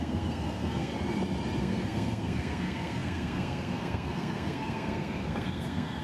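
Alstom Citadis tram standing at a tram stop: a loud, steady low rumbling noise.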